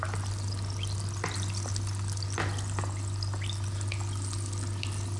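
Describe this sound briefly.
Carbonated cola fizzing, its bubbles crackling with a scattering of small sharp ticks, over a steady low hum.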